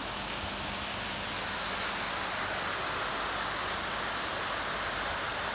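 Steady rushing noise of falling water from a waterfall.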